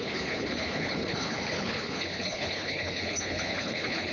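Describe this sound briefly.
Crawler bulldozer at work: its diesel engine and steel tracks running in a steady mechanical din.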